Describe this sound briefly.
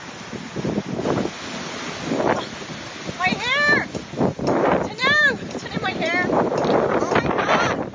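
A woman's voice making exclamations, including a few drawn-out rising-and-falling calls, over wind buffeting the microphone and surf breaking.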